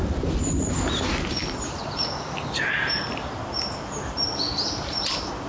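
A small bird repeating short, high chirps, about two a second, over low outdoor background noise, with a single sharp click about five seconds in.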